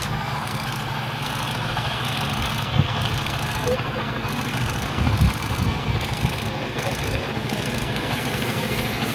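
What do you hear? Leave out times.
Union Pacific Big Boy 4014, a 4-8-8-4 articulated steam locomotive, approaching and passing with its train.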